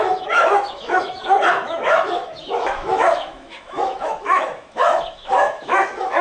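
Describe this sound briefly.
Dogs barking over and over in short, quick barks.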